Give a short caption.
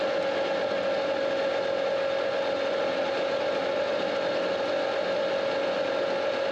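JFMT metal lathe running with its spindle turning a long shaft between centres: a steady mechanical whine with a strong, even tone.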